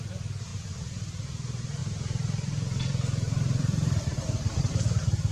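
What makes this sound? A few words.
engine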